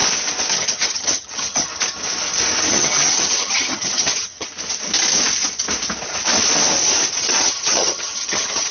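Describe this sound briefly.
Cardboard boxes being torn open by hand: packing tape ripped, cardboard flaps pulled and crumpled, plastic wrapping and packing paper rustled, in irregular bursts over a faint steady high-pitched whine.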